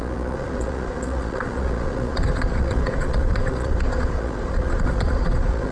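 Computer keyboard typing: a quick run of keystrokes beginning about one and a half seconds in, over a faint steady hum.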